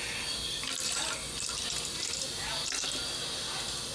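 Water tinted with red food colouring and mixed with glue pouring from a glass measuring cup into the narrow neck of a plastic spray bottle. The pour is faint: a quiet trickle with scattered small drips and splashes.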